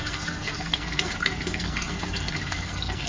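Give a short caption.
Water steadily trickling and splashing as a gutter grow bed's siphon flushes into the gutter below, in a cascading flood-and-drain aquaponics set.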